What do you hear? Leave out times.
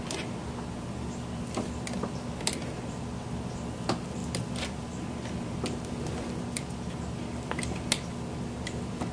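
Irregular light clicks and ticks, a few louder ones among them.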